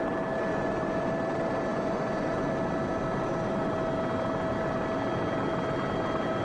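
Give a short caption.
Helicopter noise heard from inside the aircraft: a steady rush of engine and rotor sound with a constant whine over it.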